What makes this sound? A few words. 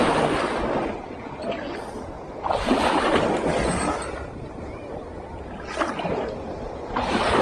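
waves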